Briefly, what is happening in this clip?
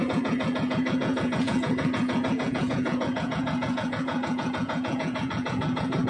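Motorized outrigger boat's engine running steadily, a fast even beat with no change in speed.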